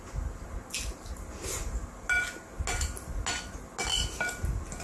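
Wooden spoon scraping and clinking against a large ceramic plate of noodles, a series of sharp clinks in the second half, several with a short ringing tone.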